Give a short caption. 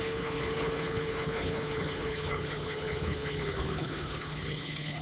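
Steady electrical hum and whine in a small aircraft cockpit with the engine not yet running.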